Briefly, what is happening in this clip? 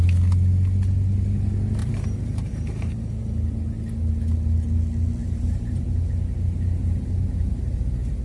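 Car engine and road noise heard from inside the cabin while driving: a steady low rumble.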